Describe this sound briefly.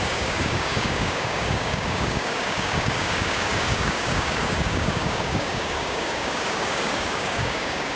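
Steady rush of wind and lake surf, with uneven low gusts of wind hitting the microphone.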